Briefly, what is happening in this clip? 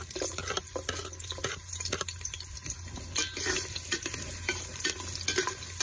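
Sliced garlic frying in hot oil in a steel pot.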